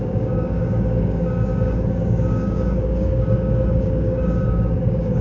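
Tractor engine running steadily, heard from inside the cab, with a short high beep repeating at an even pace like a reversing alarm.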